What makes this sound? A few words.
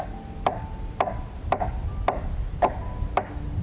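tool on wood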